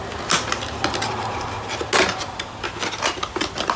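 A small cardboard skincare product box being opened and handled: a series of irregular clicks, taps and scrapes of paperboard. The sharpest come about half a second in and about two seconds in.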